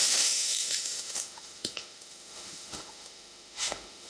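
Dry branches and leaves rustling and snapping as someone pushes through dense brush on foot. The loudest rustle is in the first half second, followed by a few twig snaps, a quiet stretch and another short rustle near the end.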